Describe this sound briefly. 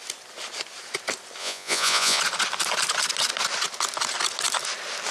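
A knife blade shaving curls off a wooden stick to make a feather stick.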